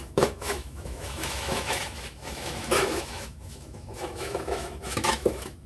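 Paper and packaging rustling, with a handful of light knocks and clicks as items are handled and taken out of a cardboard subscription box.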